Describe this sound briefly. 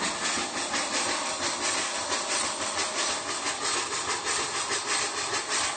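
Replica of Trevithick's 1802 single-cylinder high-pressure steam locomotive running: a steady hiss of escaping steam over a fast, even beat from the engine.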